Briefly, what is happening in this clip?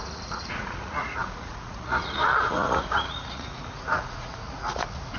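Canada geese calling at close range: a series of short honks.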